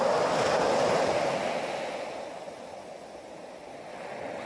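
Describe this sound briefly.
Small waves breaking and washing up a sandy beach.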